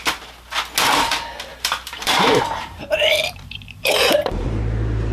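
A run of short, sudden sounds: wordless vocal noises like coughs and grunts, mixed with knocks. About four seconds in they stop and a steady low hum takes over.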